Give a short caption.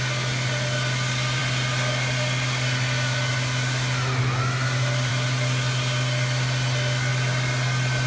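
A motor-driven machine running steadily: a constant low hum with a higher whine that wavers slowly in pitch.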